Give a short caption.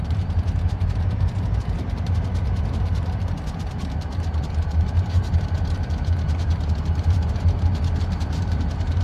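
Diesel locomotive engines of a freight train running steadily, a deep low rumble with a thin steady whine above it.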